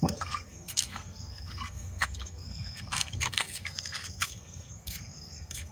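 Irregular clicks, rubs and knocks of a phone being handled and carried on the move, over a low steady hum, with faint high-pitched tones coming and going.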